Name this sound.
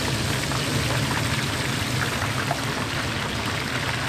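deep frying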